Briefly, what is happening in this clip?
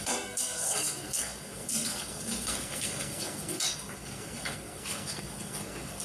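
Metal spatula scraping and clinking against a metal kadai as onions are stirred and fried in hot oil, with a steady sizzle underneath.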